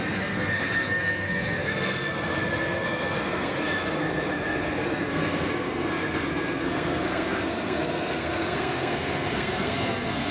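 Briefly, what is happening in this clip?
An airplane passing overhead.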